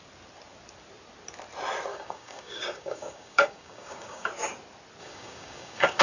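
Drafting tools being handled on a drawing board: a short rub of a ruler sliding on paper, then light knocks and clicks as the rulers are picked up and set down, with three sharp clicks near the end.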